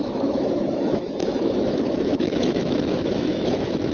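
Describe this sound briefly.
A steady rushing noise on the eagle nest camera's outdoor microphone, loud and even throughout.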